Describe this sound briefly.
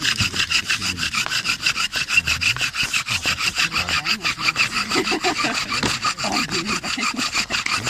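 Bow drill: a wooden spindle spun back and forth by a corded bow in a wooden hearth board, giving a squeaky rubbing on every stroke.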